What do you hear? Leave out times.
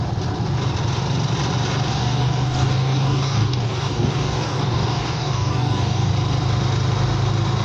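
Motorcycle engine of a Philippine tricycle (motorcycle with sidecar) running steadily while the trike drives along, heard from inside the sidecar cab with road and tyre noise.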